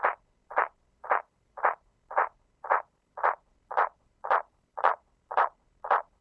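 Echo repeats from an Akai MPC's Delay Analog Sync plugin with the feedback turned right up towards self-oscillation: one short mid-pitched hit repeating about twice a second at an even level, not dying away.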